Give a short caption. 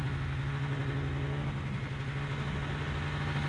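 Snowmobile engine running under throttle, heard from the rider's seat, at a fairly steady pitch.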